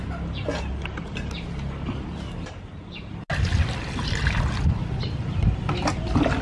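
Water poured from a jug into a steel bowl of basil and lemongrass, splashing over the herbs. It starts abruptly about halfway through, after a quieter stretch with birds chirping.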